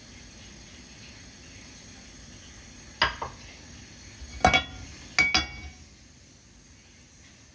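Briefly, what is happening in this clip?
Cookware clattering on a gas stove's grate.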